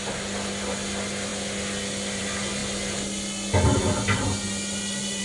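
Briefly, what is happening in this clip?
Logik front-loading washing machine starting its final spin.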